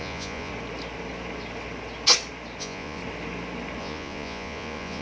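Eating noises from someone chewing ripe mango flesh: a few faint mouth clicks and one loud, short smack about one and a half seconds in, over a steady low hum.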